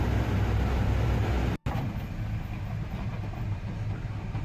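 Truck running down a road, heard from inside the cab as a steady low engine and road rumble. It cuts out for an instant about two seconds in, then carries on a little quieter.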